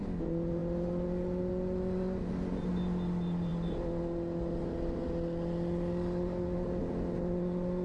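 Benelli TNT 600i inline-four motorcycle engine under way. The revs climb, then drop suddenly under half a second in, and it holds a steady cruising note with a couple of brief dips.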